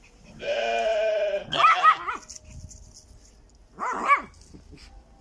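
A young Katum ewe bleats once for about a second, then a schipperke gives a quick run of high-pitched yaps. The schipperke yaps twice more about four seconds in.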